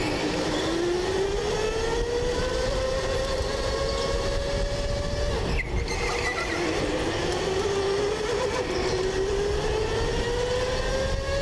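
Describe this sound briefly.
Electric go-kart motor whining under way.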